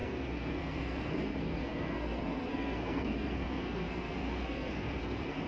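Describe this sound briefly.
Steady, loud drone of a ship's engine-room machinery, heard from inside the main engine's enclosed scavenge space.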